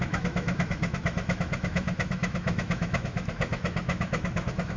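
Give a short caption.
Steam traction engine working under load pulling a sled: a fast, even chuffing of exhaust beats from the stack, the blast hard enough to throw burning cinders out as sparks.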